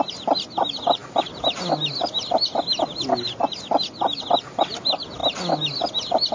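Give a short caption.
Desi hen clucking low and repeatedly while her newly hatched chicks peep rapidly and without pause.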